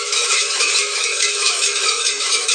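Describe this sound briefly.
Many large bells worn on the belts of Liški pustje carnival maskers clanging continuously as they walk, a dense, steady jangle with a ringing tone underneath.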